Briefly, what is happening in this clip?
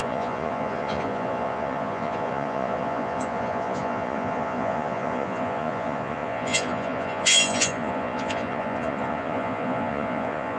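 Steady running hum of a train, broken by a few sharp metallic clinks.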